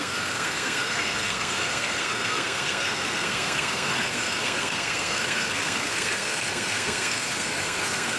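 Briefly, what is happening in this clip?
Steady rain falling on a river's surface and the foliage along the bank, an even hiss of drops.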